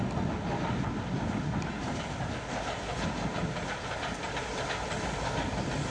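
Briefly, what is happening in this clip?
C&O #1309, a 2-6-6-2 Mallet steam locomotive, working hard with a passenger train, its exhaust loud and steady.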